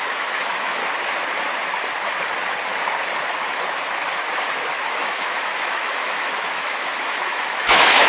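Steady rush of a shallow river over stones. Near the end comes a single loud rifle shot with a long rolling echo: a hunter firing at a deer crossing the river, which he then says he hit.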